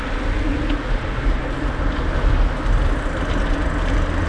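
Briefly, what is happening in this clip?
Road traffic passing on a city street, heard from a moving bicycle.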